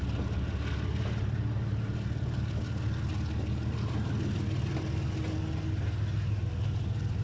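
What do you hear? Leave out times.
GEU-class diesel-electric locomotive's engine running steadily under load as the train gets under way, a loud, even low drone heard from beside the cab.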